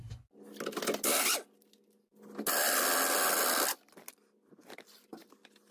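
Impact wrench running a front suspension bolt out: a short burst about half a second in, then a steady run of about a second and a half in the middle as the loosened bolt spins out, followed by a few faint clicks of metal.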